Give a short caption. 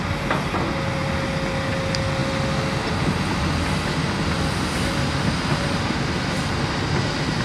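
Komatsu PC360LCi hydraulic excavator's diesel engine running under load as it works dirt.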